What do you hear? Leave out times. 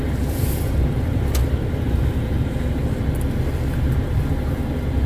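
Truck's diesel engine running steadily at low speed as the truck pulls slowly forward, a constant low rumble with a few faint clicks.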